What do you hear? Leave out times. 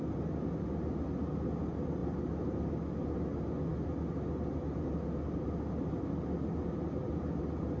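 Cabin noise inside an Airbus A321-200 with CFM56 engines: a steady, low drone of engines and airflow that holds an even level throughout, with a faint steady hum underneath.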